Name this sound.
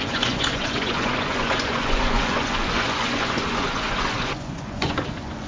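frying food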